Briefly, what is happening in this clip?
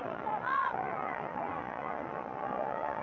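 High school football crowd.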